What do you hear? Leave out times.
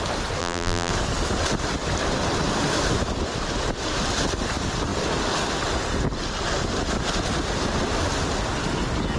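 Wind buffeting the microphone over waves surging and washing against a rocky shore, a dense, steady roar.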